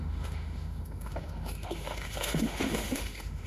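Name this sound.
splashing water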